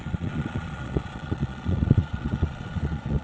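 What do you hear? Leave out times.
A small engine on board a wooden fishing boat running steadily, its hum overlaid with dense, irregular low thumps.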